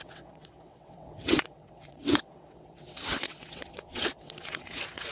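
Hands squeezing and kneading a large lump of glossy slime mixed with clay: irregular sticky pops and crackles, one or two a second.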